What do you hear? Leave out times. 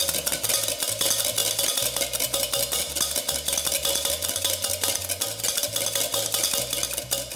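Wire balloon whisk beating in a mixing bowl: rapid, continuous clicking and scraping strokes of the wires against the bowl, as egg yolk, mustard and oil are whisked into an emulsified mayonnaise.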